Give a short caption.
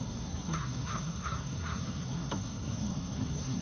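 American pipits giving short, thin, high call notes scattered throughout.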